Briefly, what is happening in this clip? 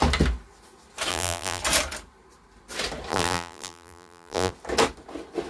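Old computer parts, plastic storage tubs and circuit boards, handled and set down on a wooden workbench.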